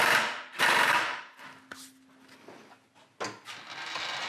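A thin G9 glass-reinforced melamine sheet sliding and scraping over the steel mill table. There are two short scrapes in the first second and a half, then a quieter, longer scrape near the end.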